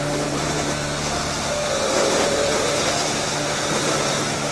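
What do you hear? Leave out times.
Triumph Tiger 800 XCx's inline three-cylinder engine running at a steady pace as the motorcycle is ridden on a dirt road, under a continuous hiss of wind and tyre noise.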